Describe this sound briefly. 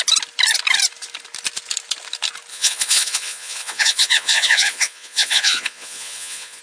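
Rustling and scraping in several short bursts as raw quail are tossed with dry rub by hand in a stainless steel mixing bowl.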